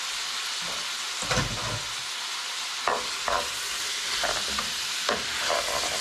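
Chicken gizzards and hearts sizzling in hot fat with onions in a stainless steel pot, while a wooden spoon scrapes and knocks against the pot as they are stirred. A heavier thump comes about one and a half seconds in.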